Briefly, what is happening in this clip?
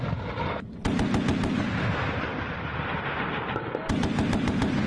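Heavy automatic gunfire at a live-fire range.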